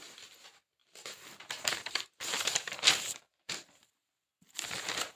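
Paper rustling and crinkling in several short bursts, loudest about two and a half seconds in.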